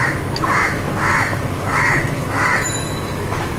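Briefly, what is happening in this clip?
A crow cawing.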